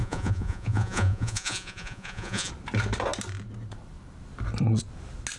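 Small precision screwdriver turning a screw out of a hard plastic toy case, with irregular light clicks and taps from the bit, the screw and the plastic shell being handled. A low steady hum runs underneath.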